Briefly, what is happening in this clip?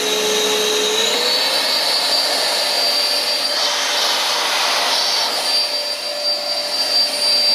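Dirt Devil Rebel 70 bagged vacuum cleaner (1800 W) running with a steady motor whine and a high whistle.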